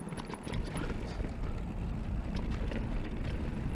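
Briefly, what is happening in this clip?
Mountain bike descending a dirt singletrack: tyres running over dirt and rock under a steady rush of wind on the camera microphone, with the bike rattling and clicking over bumps.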